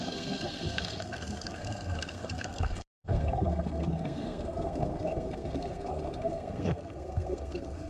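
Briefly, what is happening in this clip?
Underwater sound on a scuba dive.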